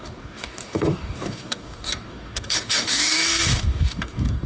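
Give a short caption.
Metal hand tools clicking and clinking against engine parts.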